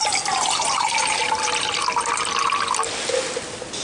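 Water poured from a bottle into a small stainless steel pot, splashing and trickling for about three seconds before it stops sharply. Just before the end, a steady high hiss begins as the gas valve of the Primus canister stove is opened.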